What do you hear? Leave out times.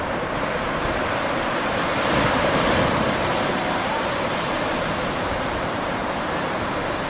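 Shallow waves washing over sand at the water's edge.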